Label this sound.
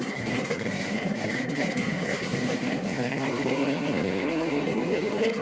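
car engine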